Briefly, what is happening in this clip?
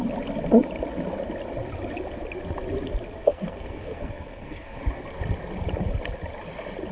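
Muffled underwater sound picked up by a camera below the surface: water moving and bubbling.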